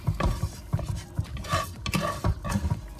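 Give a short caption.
A spatula scraping and knocking against a frying pan as toasted rice is pushed out of it into a pot of broth.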